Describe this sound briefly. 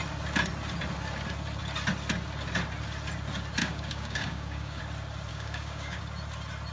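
Tractor engine running steadily as it pulls a direct seeder through stubble.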